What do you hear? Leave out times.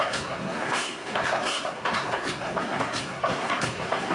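Crossley Bros horizontal side-shaft stationary engine running after starting.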